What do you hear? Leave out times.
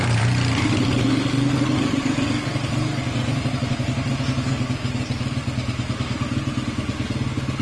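Small Honda dirt bike engine running as the bike is ridden close past, away and back, on a cam chain that has been rejoined and spot-welded rather than replaced. The pitch rises and falls with the throttle.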